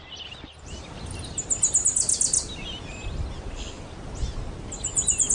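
A bird giving two rapid high trills, each lasting about a second, the second about three seconds after the first, over a steady background hiss with fainter scattered chirps.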